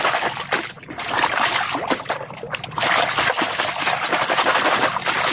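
Muddy water splashing and sloshing as a toy car is scrubbed and swished by hand in it: a busy run of splashes with brief lulls about one and two seconds in.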